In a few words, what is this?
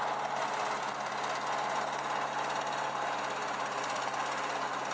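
forage harvester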